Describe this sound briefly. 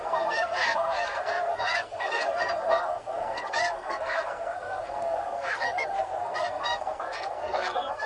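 A large flock of snow geese calling overhead, a continuous chorus of many overlapping short honks.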